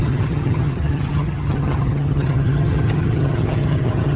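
Motorcycle engine running while riding along, a low drone that becomes steadier a little over halfway through.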